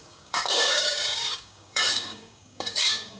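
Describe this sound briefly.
A metal ladle scraping and knocking against a metal wok as curry is stirred and scooped.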